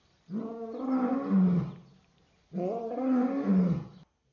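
Lion roaring: two long, deep roars in a row, each about a second and a half.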